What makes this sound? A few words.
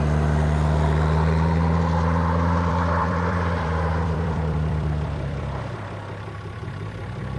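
car engine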